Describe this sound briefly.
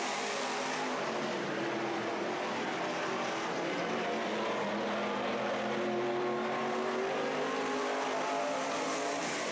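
IMCA Stock Cars' V8 engines racing around a dirt oval, heard from the grandstand, their note rising and falling through the turns.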